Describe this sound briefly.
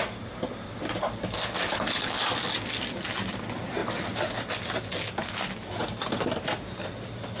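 Foil trading-card packs being torn open and their wrappers crinkled by hand, in irregular bursts of tearing and rustling with short quiet gaps between them.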